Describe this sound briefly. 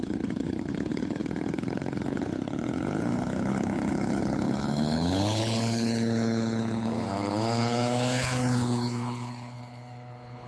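Engine of a radio-controlled P-51 Mustang model airplane running steadily at idle.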